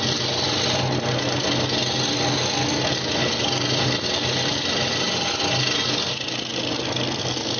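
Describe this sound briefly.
Wood lathe running with a steady motor hum while a burl bowl blank spins.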